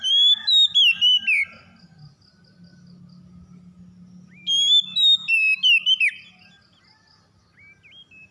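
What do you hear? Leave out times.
Male Oriental magpie-robin singing.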